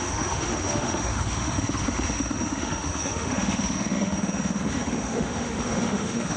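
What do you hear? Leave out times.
Sikorsky S-64 Skycrane heavy-lift helicopter hovering with a load: steady, loud rotor and turbine noise.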